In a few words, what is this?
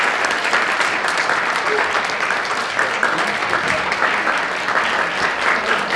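applause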